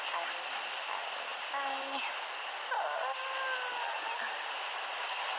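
Steady rushing background noise, with a few short snatches of a person's voice; the longest, about two and a half seconds in, slides up and then holds for over a second.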